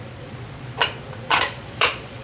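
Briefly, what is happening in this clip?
Several sharp plastic clicks and snaps as an 18-volt battery pack is fitted to a cordless combo power tool.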